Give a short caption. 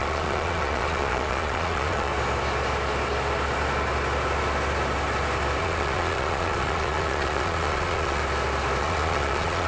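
Crawler bulldozer's diesel engine running steadily as it pushes beach sand with its blade.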